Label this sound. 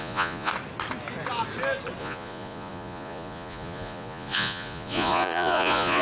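bat and crowd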